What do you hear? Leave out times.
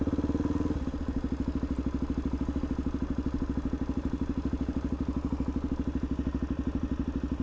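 2016 Suzuki DRZ400SM's single-cylinder four-stroke engine running at low revs while the bike rolls slowly, its firing pulses an even, rapid beat.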